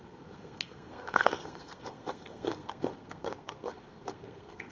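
Bite into a raw yellow bell pepper (capsicum): one crisp crunch about one and a half seconds in, then chewing with short crunches a few times a second.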